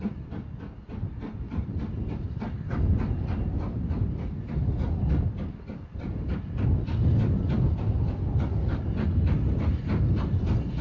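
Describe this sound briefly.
SR S15 class 4-6-0 steam locomotive No. 506 working toward the listener: a fast, regular chuff of exhaust beats over a steady hiss of steam, growing louder as it draws close.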